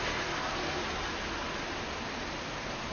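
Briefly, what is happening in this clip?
Street traffic rushing steadily.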